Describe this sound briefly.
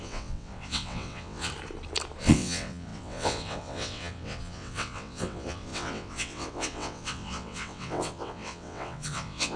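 Close-miked crunching and chewing of a crisp lettuce wrap filled with Wai Wai instant-noodle chaat.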